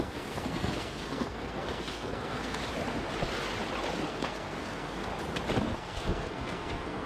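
Fast mountain river rushing through rapids, with splashing as boots wade through the shallows and a few sharp knocks. Wind noise rumbles on the microphone.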